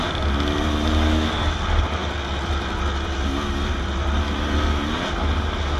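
The rider's own KTM 200 XC-W two-stroke dirt bike engine running along the trail, with wind noise. Its revs rise twice, about half a second in and again about three and a half seconds in.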